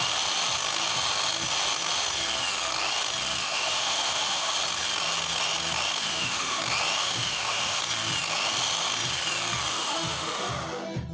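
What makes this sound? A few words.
electric drill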